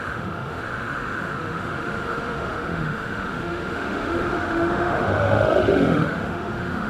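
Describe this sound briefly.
Motorcycle riding in traffic, heard from a camera mounted on the bike.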